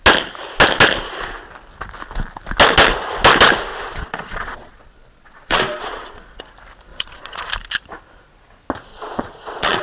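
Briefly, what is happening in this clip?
Stainless 1911-style semi-automatic pistol fired through a practical-shooting stage: about twenty shots at an irregular pace, many in quick pairs, with a short metallic ringing after some of them.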